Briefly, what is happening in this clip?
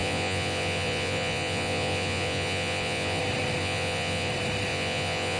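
Vacuum cleaner motor running steadily and loudly: a constant rush of air with a steady hum tone over it.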